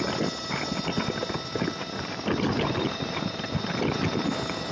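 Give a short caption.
Road and wind noise on a vehicle-mounted camera at freeway speed, broken by frequent irregular knocks and rattles, with faint steady whines underneath.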